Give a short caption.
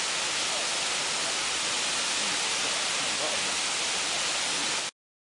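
Mountain waterfall pouring down a rock face onto boulders.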